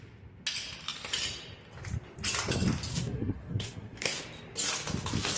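Footsteps in snow boots crunching and scraping over a bare floor, in uneven loud bursts.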